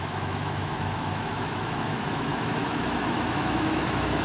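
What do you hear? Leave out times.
JR Shikoku 2000-series diesel railcar idling with a steady hum.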